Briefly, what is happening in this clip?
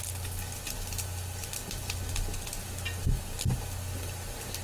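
Rice balls frying in an electric skillet: a faint, steady sizzle with scattered fine crackles.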